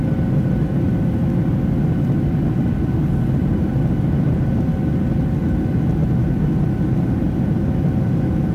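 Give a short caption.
Steady cabin noise of a Boeing 737-800 climbing after takeoff, heard inside the cabin: a deep, even rumble of engine and airflow noise with a few faint steady hums from its CFM56-7B turbofans, unchanging throughout.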